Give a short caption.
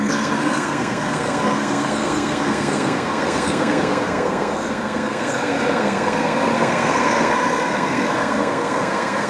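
Passing road traffic: engine hum that rises and fades several times.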